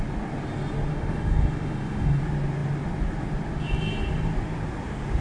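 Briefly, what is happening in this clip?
Steady low rumble of background noise.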